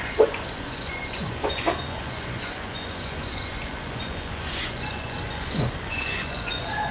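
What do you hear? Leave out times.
Steady high-pitched insect trill, typical of crickets, with short clear ringing notes at several pitches scattered through it and a few soft knocks.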